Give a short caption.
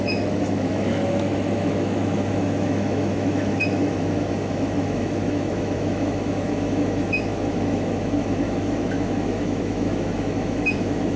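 Steady electric hum inside a homemade refrigerator-cabinet egg hatcher.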